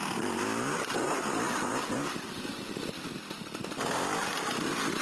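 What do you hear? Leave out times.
Trials motorcycle engine revving in repeated bursts, its pitch rising and falling as the throttle is worked.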